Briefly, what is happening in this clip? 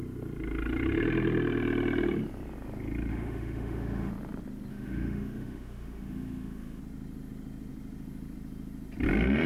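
Audi A3 sedan with an APR Stage 2 tune.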